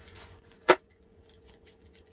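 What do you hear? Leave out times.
Tailor's scissors cutting fabric: a run of small snipping ticks.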